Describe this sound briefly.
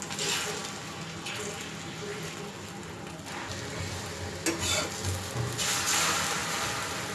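Beaten egg sizzling as an omelette fries on a hot flat griddle (tawa), with a spatula scraping and knocking against the pan a few times.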